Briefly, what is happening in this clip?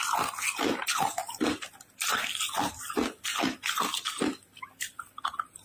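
Close-up crunching of ice being bitten and chewed: a quick run of sharp crunches through crushed ice.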